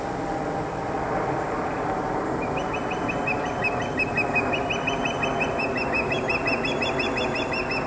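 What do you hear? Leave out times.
Steady low outdoor rumble with birds calling.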